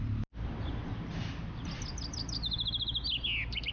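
A songbird singing one phrase: a quick run of short repeated notes stepping down in pitch, ending in a fast downward flourish and a few closing notes, over a steady low rumble.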